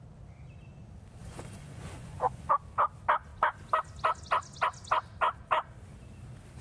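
A run of about a dozen loud turkey yelps, evenly spaced at roughly three a second, starting about two and a half seconds in and lasting some three seconds.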